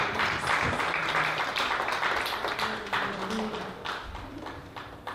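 Small congregation applauding, the clapping thinning out and fading away, with a few last scattered claps near the end.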